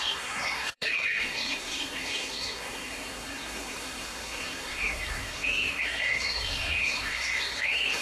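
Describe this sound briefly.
Outdoor field ambience with wild birds calling.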